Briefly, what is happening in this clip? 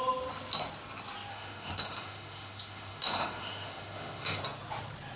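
Hands working flour and ghee in a stainless steel bowl.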